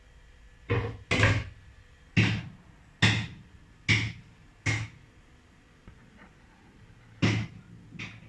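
A series of about eight sharp knocks, spaced less than a second apart, with a short pause near the end before the last two.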